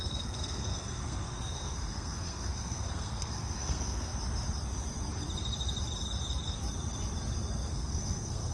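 Insects chirring steadily, with a higher trill joining in briefly about three times, over a low background rumble.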